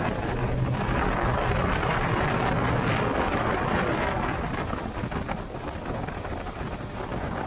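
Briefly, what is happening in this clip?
Flats boat's outboard motor running under way, with wind buffeting the microphone.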